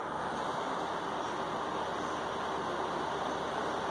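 A steady, even rushing noise with no distinct knocks or voices.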